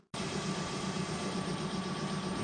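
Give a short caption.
Electric commuter trains at a station platform. First comes a train's motor whine rising in pitch as it accelerates.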